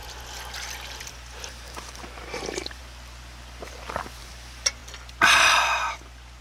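Makgeolli (rice wine) poured from a plastic bottle into a small metal bowl, then drunk. About five and a half seconds in comes a short, loud breathy exhale after the drink.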